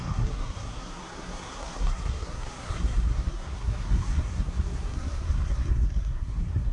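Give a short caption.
Wind buffeting the microphone: a loud, uneven low rumble that swells and dips with the gusts.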